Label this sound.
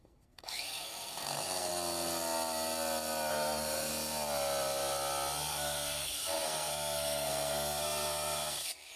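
power tool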